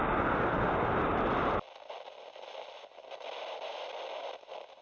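Steady rush of water pouring over a dam spillway, cut off abruptly about one and a half seconds in, followed by a faint crackling hiss.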